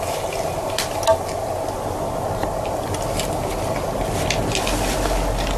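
A cat eating from a dish: small scattered clicks of licking and chewing, with two sharp taps about a second in, the second ringing briefly. A faint steady hum runs underneath.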